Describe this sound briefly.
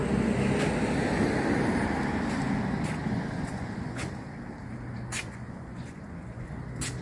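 Road traffic.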